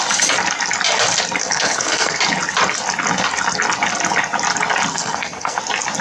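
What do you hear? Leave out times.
A pan of potato and bean-seed curry simmering, with a steady bubbling and many small pops.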